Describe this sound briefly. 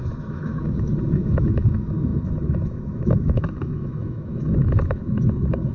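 Car driving: a steady low rumble of road and engine noise.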